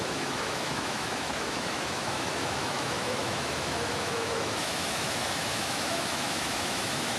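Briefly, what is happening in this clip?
Waterfall and the rocky stream below it rushing steadily: a constant wash of falling and flowing water.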